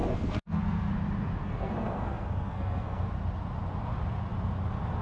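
Steady low rumble of vehicle engines running, with wind noise on the microphone. There is a brief dropout about half a second in.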